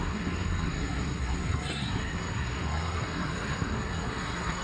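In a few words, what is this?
traffic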